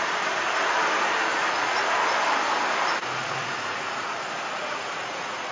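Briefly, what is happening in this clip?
City road traffic.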